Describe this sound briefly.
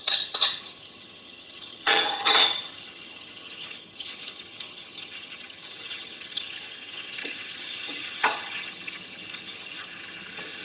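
Minced meat sizzling in hot oil in a frying pan, a steady hiss that begins as the meat goes in. Sharp clinks of a spoon and plate against the pan come several times.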